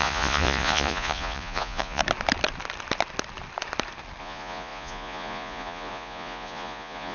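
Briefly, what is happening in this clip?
Heavy rain drumming on an umbrella close overhead, many separate drop hits over a steady downpour.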